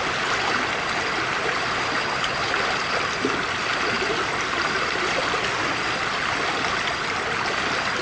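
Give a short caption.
A stream flowing steadily: an even, continuous rush of water.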